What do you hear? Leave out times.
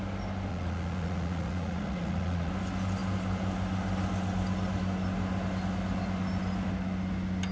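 Heavy diesel engine of earthmoving machinery running steadily, a deep continuous drone.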